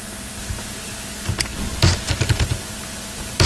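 Computer keyboard typing: scattered keystrokes, a quick run of them about halfway through and a couple of louder key strikes.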